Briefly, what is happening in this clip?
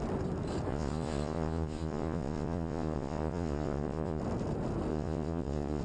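Steady wind rush buffeting the microphone of a camera moving along a road, mixed with low rumble from the ride over the surface.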